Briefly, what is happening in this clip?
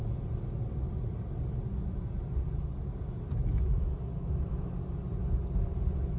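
Steady low rumble of a car's engine and tyres on wet pavement, heard from inside the cabin while driving.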